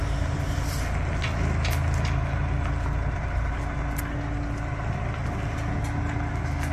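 Pickup truck engine running steadily at low revs: a low rumble with a steady hum over it.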